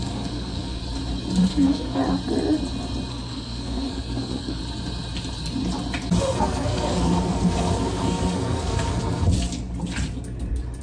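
Kitchen tap running into a sink, a steady rush of water that eases off near the end.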